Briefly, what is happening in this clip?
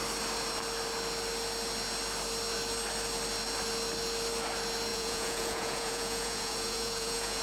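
Henry canister vacuum cleaner running steadily with a constant whine, its floor nozzle worked over carpet.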